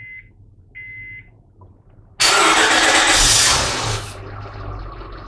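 Two short dashboard chimes, then a 2007 Honda Accord's engine is started: a loud burst of cranking and catching about two and a half seconds in, settling into a steady idle.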